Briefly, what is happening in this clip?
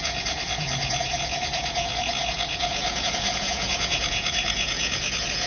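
Tibetan chak-pur, the ridged metal sand funnels, being rasped with metal rods in a continuous fast, metallic grating. The vibration is what makes the coloured sand trickle out onto the mandala. The rasping swells and eases but never stops.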